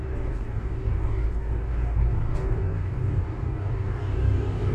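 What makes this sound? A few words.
rumble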